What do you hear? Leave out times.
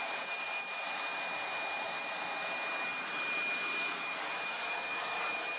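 Electric leaf blower running steadily, a rush of air with a high steady whine, blowing water off a freshly washed engine block to dry it.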